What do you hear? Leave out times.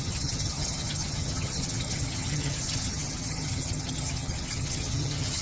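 Steak sizzling as it sears in a frying pan on a two-burner propane camp stove, a steady crackling sizzle over a low rumble.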